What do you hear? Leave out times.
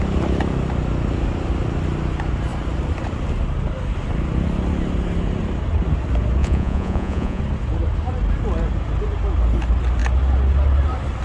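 Road traffic on a snowy city street.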